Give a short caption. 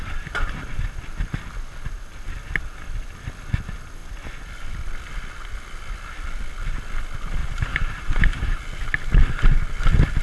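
Framed Alaskan fat-tire mountain bike ridden over a dirt singletrack: a steady rumble of tyres and wind buffeting on the chest-mounted microphone.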